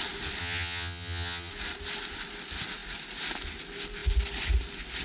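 Footsteps crunching and rustling through dry fallen leaves, with a few low thumps about three and a half seconds in.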